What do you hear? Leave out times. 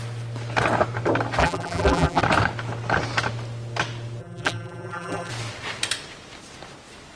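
Ratchet wrench clicking and metal tool clanks as the 24 mm fill plug on a transfer case is loosened.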